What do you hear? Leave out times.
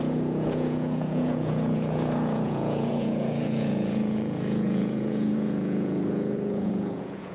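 Powerboat engines running loud as a boat passes close.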